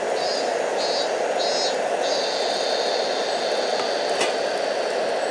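French toast frying in butter in a nonstick pan over a portable cassette-gas burner: a steady sizzle and flame hiss, with a higher sizzle coming and going. There is a single small click about four seconds in.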